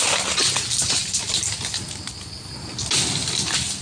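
Crackling, rustling sounds with scattered clicks, fading out after about a second and a half, then one sharp knock about three seconds in.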